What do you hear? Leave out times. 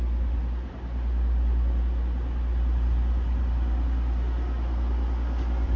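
TransPennine Express Class 185 diesel multiple unit departing, its diesel engine running under power as it pulls past and away.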